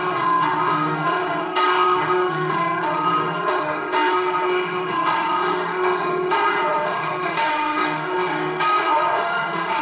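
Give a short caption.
Scampanotata on a three-bell set in E-flat, bronze church bells cast by De Poli in 1947. The bells hang still while the ringer pulls ropes tied to the clappers, striking them by hand in a fast, continuous rhythm, each stroke ringing on into the next.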